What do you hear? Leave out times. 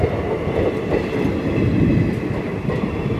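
A long freight train of wagons rolls past close by: a steady rumble of wheels, with the repeated clickety-clack of wheels over rail joints.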